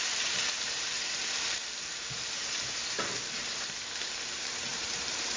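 Tomato and onion chunks sizzling in hot oil in a stainless steel skillet, a steady frying hiss, with a wooden spoon stirring through them at the start.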